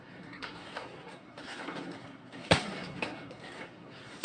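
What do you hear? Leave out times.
Heavy punching bag being struck, each hit a sharp smack.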